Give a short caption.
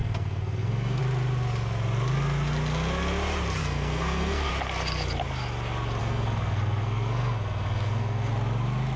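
Polaris RZR Turbo side-by-side's turbocharged twin-cylinder engine running under throttle.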